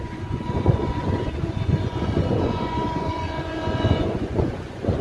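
Horn of an approaching Indian Railways electric locomotive: one long steady blast of about five seconds that stops about a second before the end, heard over a steady rumbling background.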